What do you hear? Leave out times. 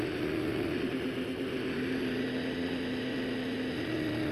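Small gasoline engine of a walk-behind Hudson band sawmill running steadily.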